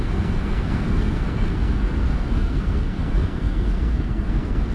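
Steady wind rush on the microphone of a Kawasaki Versys-X 300 motorcycle riding at road speed, with its parallel-twin engine running evenly underneath.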